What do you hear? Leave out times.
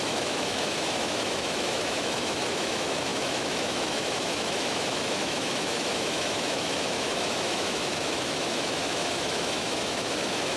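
Skyranger microlight's engine and propeller running steadily in cruise, heard from on board, mixed with rushing wind noise on the microphone. The level stays even throughout.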